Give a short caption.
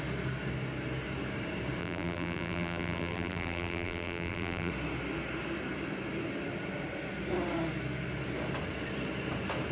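Kobelco SK200-8 hydraulic excavator's diesel engine running under hydraulic load as the boom, arm and bucket are worked and the upper body swings.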